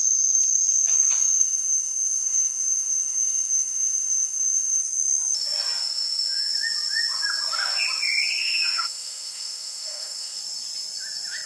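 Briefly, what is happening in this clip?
Forest ambience: a steady high-pitched insect drone with birds chirping and calling over it. The drone jumps abruptly in pitch and loudness a few times, as at edit points.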